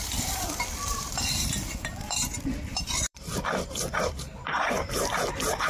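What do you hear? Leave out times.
Hands swishing crab pieces around in a steel bowl of water.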